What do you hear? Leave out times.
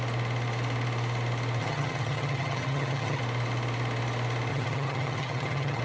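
An 8mm film projector running steadily: an even motor hum with mechanical clatter from the film drive.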